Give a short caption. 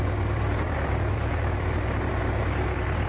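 Belarus tractor's diesel engine running steadily with a low drone, heard close up from on the tractor as it works through a weedy plot.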